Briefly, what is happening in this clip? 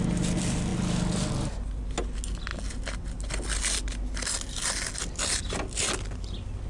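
Plastic bag and protective film crinkling and rustling as they are pulled off a new lawn mower, in many short crackles.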